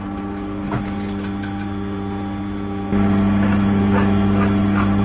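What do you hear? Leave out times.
Industrial sewing machine.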